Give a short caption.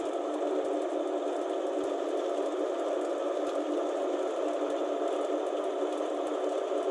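Diesel transfer gear pump and flow meter running, a steady continuous mechanical whir as diesel is dispensed.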